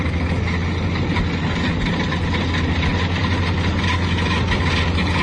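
Kubota DC-70 combine harvester's diesel engine running steadily under load as it cuts standing rice, with an even mechanical clatter from the cutting and threshing machinery. It grows slightly louder as the machine approaches.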